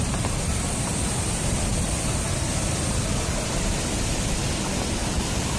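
Steady rushing of river water flowing over rocks and small rapids, an even hiss with no breaks.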